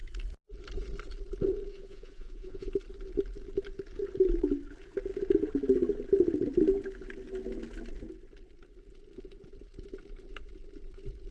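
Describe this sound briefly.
Muffled underwater sound picked up by a camera in a waterproof housing.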